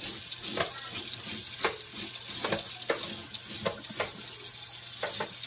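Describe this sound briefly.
Kitchen tap running into a stainless steel sink while a walleye is scrubbed under the stream, with frequent short scrapes and knocks of hand and utensil against the fish and the sink.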